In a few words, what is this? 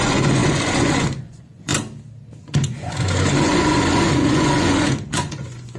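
sewing machine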